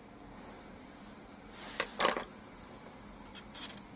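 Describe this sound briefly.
Paintbrush bristles scraping across oil-painted paper.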